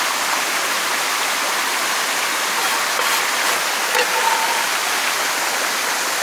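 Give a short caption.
Chinese cleaver chopping on a wooden board.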